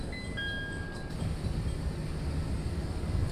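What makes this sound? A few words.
train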